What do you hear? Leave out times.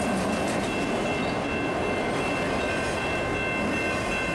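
Freight train of autorack cars rolling steadily past a level crossing, with wheels clattering on the rails. The level-crossing bell rings the whole time.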